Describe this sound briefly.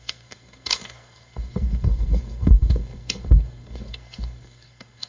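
Close handling noise from a plastic bottle and its cap being worked in the hands: a brief scrape.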